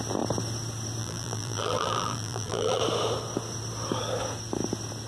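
Crickets trilling steadily at night over a low steady hum. Soft scattered clicks and two short rustling bursts, about one and a half and two and a half seconds in, sound close to the microphone.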